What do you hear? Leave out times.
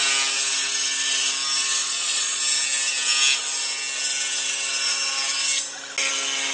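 Wood jointer-planer running, its cutterhead planing boards: a steady machine hum of several held tones under the rough noise of the knives cutting the wood. The sound changes abruptly several times.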